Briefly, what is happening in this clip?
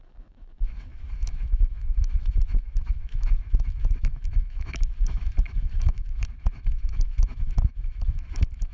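A dog sprinting over dry leaf litter, heard from a camera strapped to her back: fast, irregular thumps and crackles of footfalls and the jolting camera mount over a heavy low rumble.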